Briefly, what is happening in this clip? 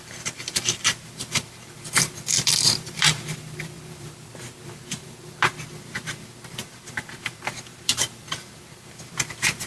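Origami paper being handled and folded by hand: irregular small crinkles and taps.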